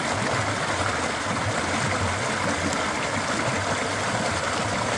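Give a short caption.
Steady rushing of a flowing stream.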